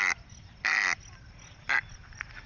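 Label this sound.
egret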